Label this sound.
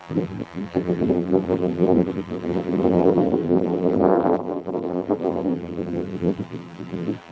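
rushing noise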